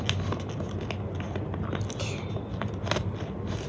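Folded origami paper crinkling and crackling as it is handled and creased, a few short crisp crackles, the clearest about a third of a second in and just after three seconds, over a low steady hum.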